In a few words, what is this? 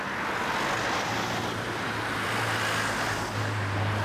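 police vans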